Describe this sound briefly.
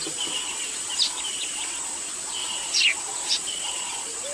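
Night ambience of many short, sharp chirping calls over a steady insect-like trilling.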